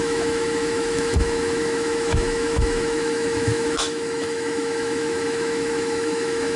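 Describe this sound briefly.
Steady whine of a small electric motor or fan with a hiss, holding one pitch throughout. About ten light clicks and taps are scattered over it, typical of hand tools working on a phone.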